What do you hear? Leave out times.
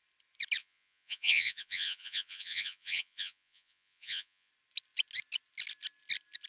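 Hand tools working insulated hookup wire: an irregular run of short, crisp snips and scrapes as the leads and heat-shrink tubing are cut and stripped.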